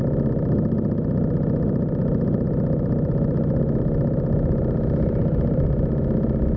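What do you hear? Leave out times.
A vehicle engine idling steadily close by: an even, unbroken low drone.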